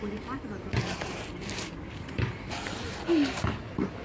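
Three sharp slaps on concrete, about a second and a half apart, as hands strike the driveway to push a rider lying prone on a Ripstik caster board. A short vocal sound comes just before the third slap.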